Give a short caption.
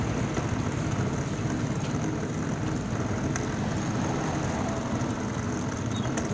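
Steady city road traffic, car engines on the street, heard from a bicycle riding along with it, with a heavy low rumble throughout and no clear single event.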